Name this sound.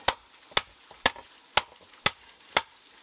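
hammer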